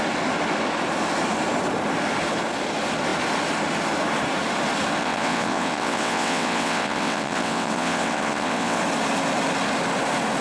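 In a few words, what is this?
truck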